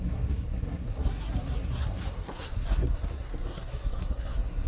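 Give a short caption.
Wind buffeting the microphone in a low, uneven rumble over water lapping against the side of a fishing boat.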